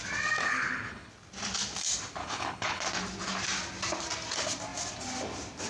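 Pages of a softcover textbook being turned and handled: paper rustling and crackling, with sharp page flicks, the loudest about two seconds in. Near the start there is a short high call that rises and falls.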